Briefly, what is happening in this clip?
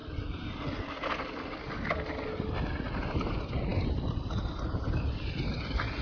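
E-mountain bike ridden down a rough trail: a steady low rumble of tyres and wind noise.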